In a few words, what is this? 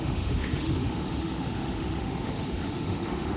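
van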